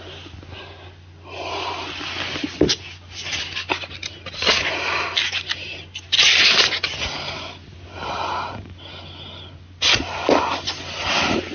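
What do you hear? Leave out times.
Rustling and crinkling handling noises as paperback books are taken out of a bag and laid out on a wooden floor, with a few sharp knocks scattered through.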